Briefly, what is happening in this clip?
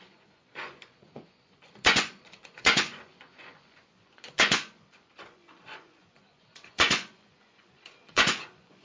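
Pneumatic staple gun firing staples through chicken wire into a wooden frame.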